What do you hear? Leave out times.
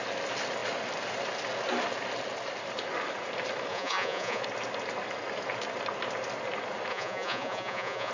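Broth simmering and sizzling steadily in a frying pan around stuffed fried-tofu pouches.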